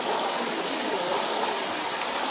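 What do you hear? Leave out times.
Steady running and sloshing water in a polar bear's pool as the bear swims and paddles about with a floating traffic cone.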